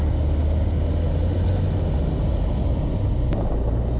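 Steady low rumble of a car driving on a rough, unpaved mountain road: engine and tyre noise with no change in pace.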